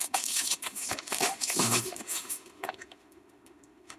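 Cellophane shrink wrap being torn and crinkled off a cardboard trading-card box: a quick run of crackles and small clicks that thins out after about three seconds.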